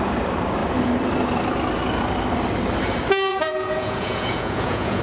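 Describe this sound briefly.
Class 37 diesel-electric locomotive with its English Electric V12 engine running as it hauls a rake of coaches slowly past, its wheels clattering and squealing over pointwork. There is a brief toot on the horn.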